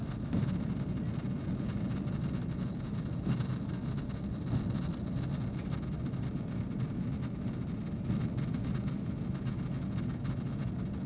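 Steady low roar of a jet airliner's engines and rushing airflow heard inside the passenger cabin during the climb after takeoff.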